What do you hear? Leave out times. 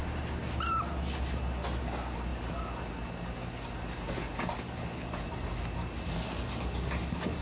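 A kitten mewing.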